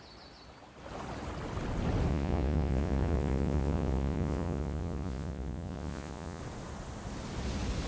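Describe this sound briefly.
Rushing water of a waterfall.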